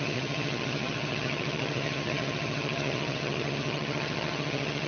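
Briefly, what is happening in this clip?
A small engine running steadily at an even idle, with a fast, regular beat.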